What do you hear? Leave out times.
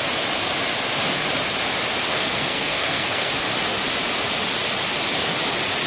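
Waterfall.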